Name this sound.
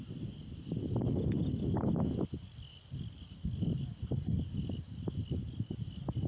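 insect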